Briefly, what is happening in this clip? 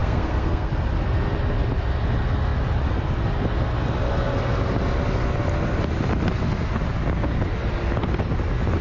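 Wind rushing over the microphone of a PGO Tigra 150 scooter riding at speed, with its single-cylinder engine running underneath.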